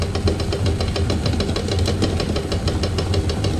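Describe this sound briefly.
Eggs boiling in a stainless steel saucepan: water bubbling steadily with a fast, dense rattle as the eggs knock against the pot, over a low steady hum.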